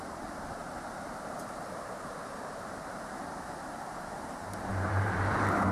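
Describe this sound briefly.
Floodwater rushing down a swollen river channel, a steady noise of fast-moving water.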